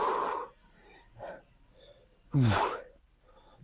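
A man's hard breathing from the effort of a set of leg curls: a sharp breath right at the start, then a loud voiced sigh falling in pitch a little past halfway.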